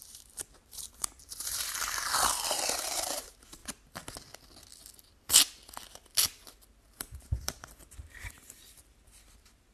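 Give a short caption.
Brown packing tape being handled on a small 3D-printed plastic badge: soft rustling and tapping.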